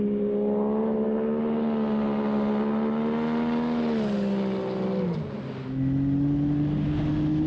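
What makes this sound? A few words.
snowmobile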